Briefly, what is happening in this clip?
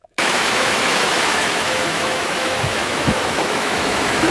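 Muffled underwater sound of a snorkeling camera: mostly quiet with a faint steady hum.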